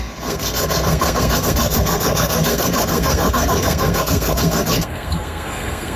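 Rapid, even rasping scrape, about ten strokes a second, that stops abruptly about four and a half seconds in.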